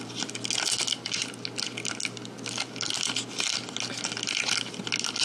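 Foil wrapper of a 2011 Upper Deck SP Authentic trading-card pack crinkling and tearing as it is handled and opened: irregular crackles from about half a second in.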